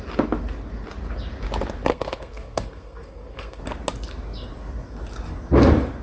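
Mouth sounds of chewing a mouthful of spicy instant noodles: soft, scattered wet clicks. About five seconds in comes one short, louder rush of noise.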